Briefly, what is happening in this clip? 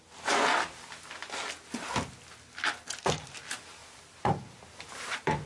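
A run of irregular knocks and thuds with scuffing, about eight in all.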